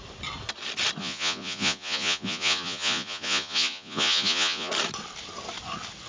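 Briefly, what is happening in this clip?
A tomato being grated on a stainless-steel box grater.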